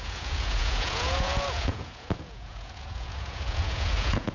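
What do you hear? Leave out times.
Fireworks display.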